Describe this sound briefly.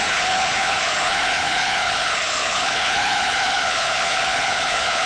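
Small electric motor whining steadily with a high tone whose pitch wavers slightly up and down.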